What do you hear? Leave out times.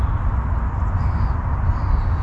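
Wind buffeting the microphone in a steady low rumble.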